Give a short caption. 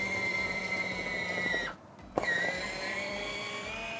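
Small electric motor of a rechargeable portable citrus juicer running steadily with a whine, pressing a half citrus slice on its reamer.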